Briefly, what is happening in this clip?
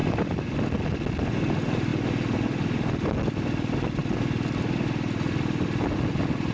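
BSA WM20 military motorcycle's single-cylinder side-valve engine running steadily at road speed, mixed with a steady rush of wind and wet-road noise.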